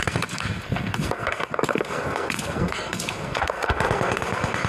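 Rapid, irregular gunfire from several weapons firing at once on a live-fire range, sharp shots overlapping at several a second.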